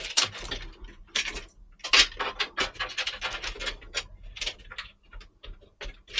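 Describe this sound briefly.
Bundled PC power cables being fed by hand through a cable-routing hole in a PC case: irregular clicks, taps and rustles as the cables and their plastic connectors knock and scrape against the case.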